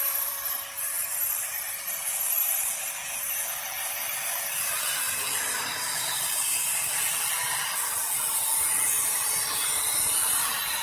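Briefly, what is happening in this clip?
Electric angle grinder with a cutting disc slicing through rusty steel pipe: a steady high motor whine over a harsh grinding hiss, the pitch sagging slightly at times as the disc bites into the metal.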